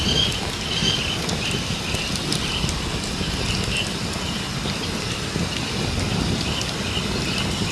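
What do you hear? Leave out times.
Small open wood fire crackling with scattered faint ticks and snaps over a steady low rumble.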